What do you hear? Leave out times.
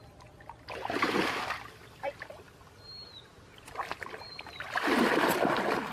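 Water sloshing and splashing as a person wades through a shallow muddy pond.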